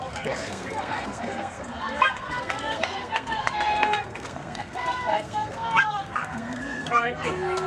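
Many overlapping voices of spectators and players calling out across a softball field, with several short, high-pitched rising shouts.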